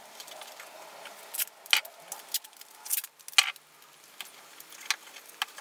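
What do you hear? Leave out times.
Small wooden box parts and taped popsicle-stick spacers being handled on a wooden workbench: a series of sharp clicks and light knocks as pieces are picked up, tapped together and set down, with a faint rustle of masking tape between them.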